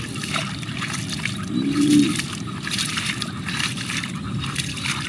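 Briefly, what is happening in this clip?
Hands sloshing and scooping through shallow muddy water: an irregular run of small splashes and trickles as the mud is groped for fish.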